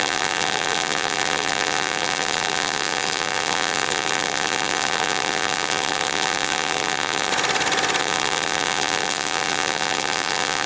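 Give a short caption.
Film projector running: a steady mechanical whirr with a constant tone in it, unchanging.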